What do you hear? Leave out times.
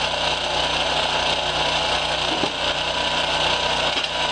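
Engine of a homemade firewood splitter running steadily, with a few short knocks as log rounds are forced through its star-shaped wedge and split into several pieces.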